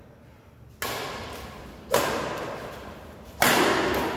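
Badminton rackets striking a shuttlecock in a rally: three sharp hits about a second apart, each ringing out with a long echo.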